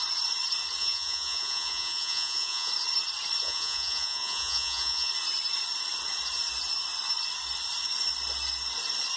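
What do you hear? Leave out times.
Electric motor and drivetrain of a radio-controlled model semi-tractor whining steadily at a high pitch as it drifts on a wooden floor.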